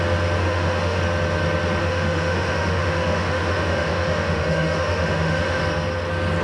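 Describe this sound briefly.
Harrison metalworking lathe running steadily with a steady hum from its motor and gearing as a twist drill in the tailstock chuck bores into bar stock.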